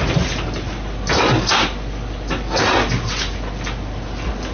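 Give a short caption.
Kitchen handling noises: a few short rustles and scrapes.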